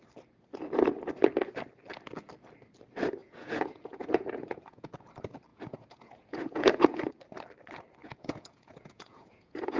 Content warning
german shepherd eating dog food